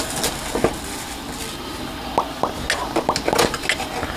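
Cardboard Panini Crown Royale hobby box being handled and opened by hand: a few faint clicks, then from about halfway in a quick run of small clicks and pops.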